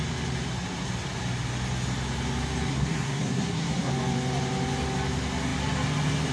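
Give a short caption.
Scania K340EB coach's diesel engine and road noise heard inside the passenger cabin while under way. The engine note drops and climbs again a couple of times.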